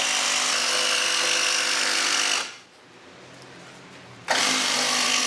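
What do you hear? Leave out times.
Cordless jigsaw cutting through a thin plywood panel.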